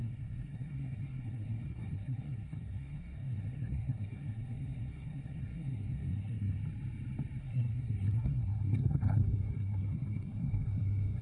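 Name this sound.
underwater scooter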